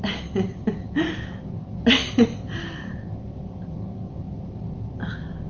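A woman laughing in short breathy bursts for about three seconds, loudest about two seconds in, then one short breath a little after five seconds.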